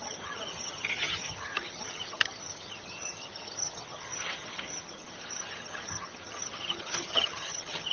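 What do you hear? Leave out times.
Field insects calling: a steady high-pitched trill.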